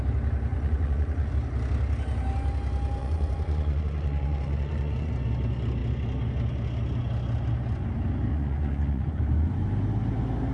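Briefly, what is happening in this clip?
2009 Peterbilt 388 semi-truck's diesel engine idling, a steady pulsing low drone.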